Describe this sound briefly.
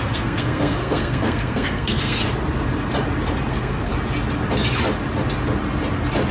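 Steel ladle scooping oil from a carbon-steel wok and pouring it into a steel bowl, with scattered metal clinks as the ladle knocks against wok and bowl, over a steady low kitchen rumble.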